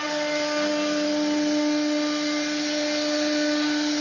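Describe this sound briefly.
CNC router spindle running with a steady high whine and a hiss as its bit carves wood.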